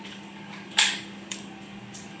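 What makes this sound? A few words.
air rifle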